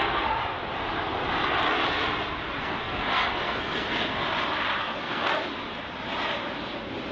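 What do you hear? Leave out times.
Engines of military display aircraft passing low overhead.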